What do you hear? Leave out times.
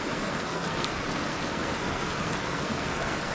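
Steady rain falling on bare ground and into standing puddles, an even hiss with a few separate drop ticks.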